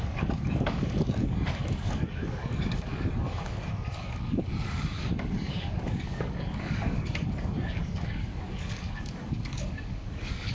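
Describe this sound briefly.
Wind buffeting the phone's microphone in a steady low rumble, with people's voices talking in the background and scattered light clicks.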